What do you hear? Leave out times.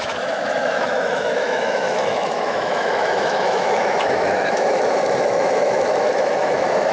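MSR Dragonfly liquid-fuel camp stove burning steadily under a frying pan, a loud, even rushing noise, with faint pops from bacon sizzling in the pan.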